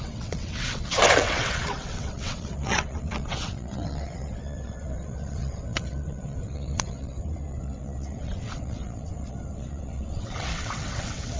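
Cast net thrown into the river, landing with a splash about a second in, over a steady low rumble of wind on the microphone. Near the end, water pours off the net as it is hauled out.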